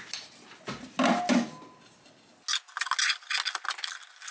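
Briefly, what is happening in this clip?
Plastic and cable handling noise: clicks, scrapes and rattles as a YoLink hub's micro USB power cable and AC adapter are handled and plugged into a power outlet.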